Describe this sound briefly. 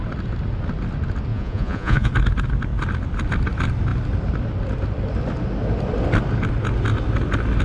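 Wind on the microphone and road traffic, heard from a bicycle riding along a road.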